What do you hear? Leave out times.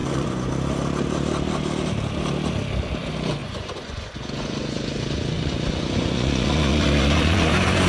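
Honda TRX90 ATV's small four-stroke single-cylinder engine revving up and down as the quad rides around, with the engine pitch rising and falling.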